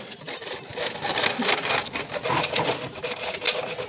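Hacksaw blade sawing through a plastic water pipe in quick back-and-forth strokes, growing louder about a second in.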